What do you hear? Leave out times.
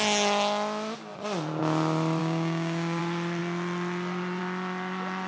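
A Subaru Impreza WRX STI Spec C N12's EJ20 turbocharged flat-four with equal-length headers idles steadily.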